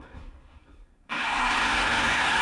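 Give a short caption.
Small electric palm sander running, held against the wooden form of a freshly poured concrete countertop to vibrate the wet concrete down and shake air bubbles out.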